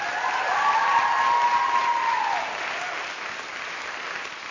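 Audience applauding after a speech, loudest about a second in, with a drawn-out whoop from the audience over the first two or so seconds.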